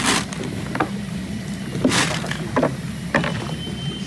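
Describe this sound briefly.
A cast net being handled and thrown from a small boat: several sharp knocks and clacks as the weighted net is gathered and swung, over a steady low hum.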